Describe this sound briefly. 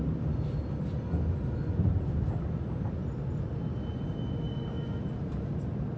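Inside a JR Shikoku 8000 series electric train slowing into a station.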